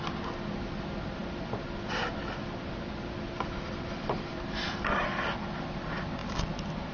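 Steady low room hum, broken by a few brief clicks and short rustling noises from the handheld camera being moved about.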